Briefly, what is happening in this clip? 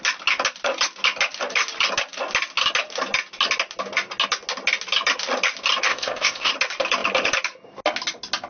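Plastic cups clapped, tapped and slammed on wooden school desks together with hand claps, several players at once doing a cup-percussion rhythm.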